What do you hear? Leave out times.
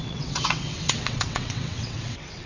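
Birds chirping and calling over and over.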